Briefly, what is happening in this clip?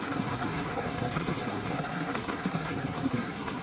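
Steady rush of a small stream spilling over rocks.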